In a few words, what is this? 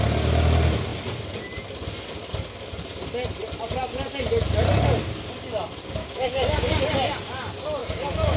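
dump truck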